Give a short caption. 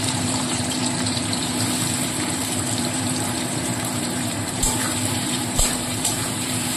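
Sliced onions sizzling in hot oil in a metal kadai, a steady hiss as they start frying down for beresta (crisp fried onions).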